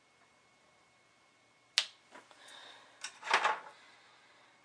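Diamond-painting pen picking up and pressing resin drills onto the canvas: a few light sharp clicks, with a short rattling cluster of taps about three seconds in.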